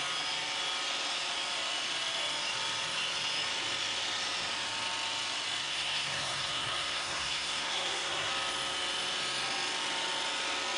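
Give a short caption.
iRobot Roomba 530 robot vacuum cleaning a hard floor: a steady whine from its vacuum motor and rotating brushes over a rushing hiss of airflow, with small shifts in the low hum as it drives and turns.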